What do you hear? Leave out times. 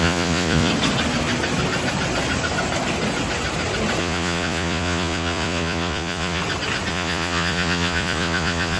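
O gauge toy trains with steam locomotives running on three-rail track.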